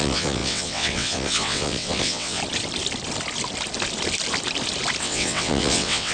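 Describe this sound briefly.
Sea kayak under way.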